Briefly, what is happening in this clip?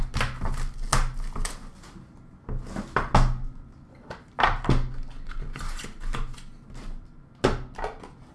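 Hands opening a sealed hockey card box: a string of irregular clicks, knocks and rustles from the box, its lid and packaging being handled on a counter.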